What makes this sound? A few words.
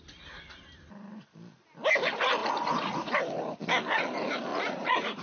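dog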